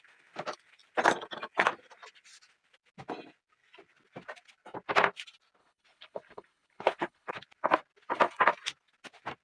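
A circular saw's noise cuts off right at the start, then wooden boards are handled on a workbench: scattered knocks and scrapes with short gaps between them.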